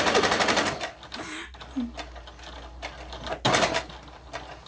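Electric sewing machine stitching at speed through cotton fabric, a fast, even run of needle strokes that stops about a second in. After it come a few quieter clicks and a short burst of noise a little before four seconds.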